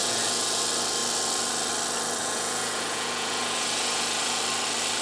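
Portable petrol generator running steadily, a constant engine drone that does not change.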